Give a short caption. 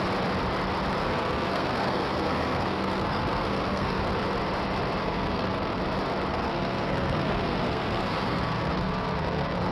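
Steady rush of wind and road noise from a moving vehicle in traffic, with an engine hum held at an even pitch throughout.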